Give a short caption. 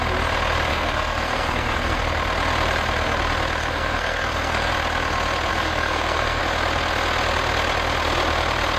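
Vintage tractor engine running steadily at close range as it pulls a mounted plough.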